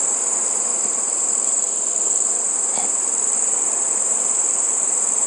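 Steady high-pitched whine over a faint background hiss, with one soft tap of the steel ladle against the steel vessel about two and a half seconds in.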